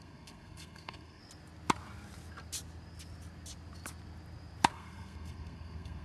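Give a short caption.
Tennis racket striking a tennis ball.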